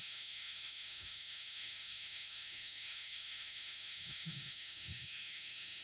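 Steady high hiss of background noise, with a few faint low thumps a few seconds in.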